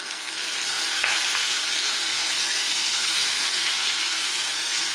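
Pork, onion and freshly added tomatoes sizzling in hot oil in a pan, stirred with a silicone spatula. A single sharp knock comes about a second in.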